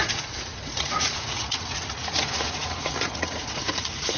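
Scattered light clicks and taps of a new plastic distributor cap being picked up and handled, over a steady low hum.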